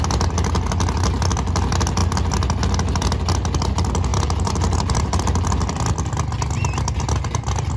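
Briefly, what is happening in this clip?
Drag car's engine running loud and steady at the starting line.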